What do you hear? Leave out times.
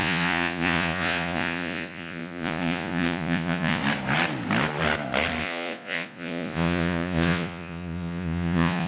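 Race ATV engines revving hard and easing off in rising and falling sweeps as quads pass one after another. The sound shifts abruptly a few times between shots.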